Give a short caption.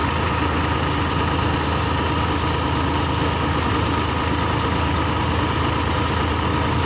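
New Holland 4710 diesel tractor running steadily while driving a round baler, engine and baler drive making one continuous mechanical drone.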